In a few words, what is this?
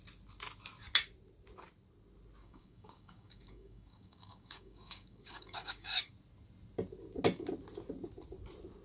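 scissors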